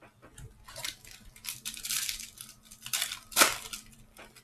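Plastic trading-card pack wrapper crinkling and tearing as it is ripped open: a run of crackles, loudest just before three and a half seconds in.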